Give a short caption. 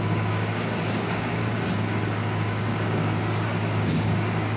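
Backhoe loader's diesel engine running steadily at close range while it works brick rubble.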